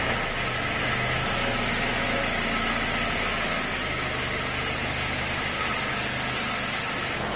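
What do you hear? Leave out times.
A 1997 Honda Integra's engine idling as the car creeps backward in reverse under its newly fitted automatic gearbox.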